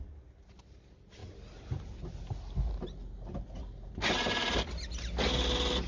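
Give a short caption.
Sounds inside a stopped car.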